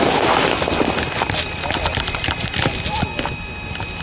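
Chairlift haul rope and chair grip clattering over a lift tower's sheave wheels: a run of irregular clicks and knocks that thins out about three and a half seconds in.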